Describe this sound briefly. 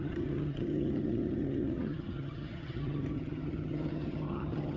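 KTM off-road motorcycle engine under hard riding.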